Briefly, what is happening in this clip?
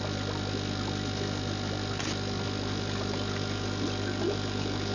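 Aquarium pump humming steadily, a constant low electrical drone with a few faint clicks over it.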